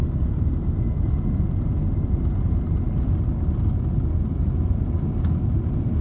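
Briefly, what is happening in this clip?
Cabin noise of a Boeing 747-8 taxiing: a steady low rumble from the GEnx engines at low thrust and the rolling airframe, with a faint high whine.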